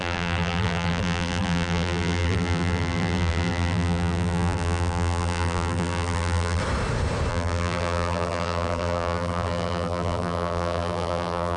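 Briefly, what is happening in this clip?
Boeing 747-400's four jet engines at takeoff thrust.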